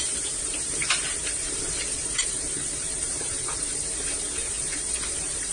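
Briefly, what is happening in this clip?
Food sizzling steadily in a frying pan, with sharp clinks of a utensil against the pan and dishes.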